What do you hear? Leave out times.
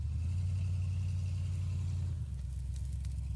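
Engine of a homemade tube-frame Warthog replica off-road buggy, revving up and easing off again and again as it drives through tall grass and brush.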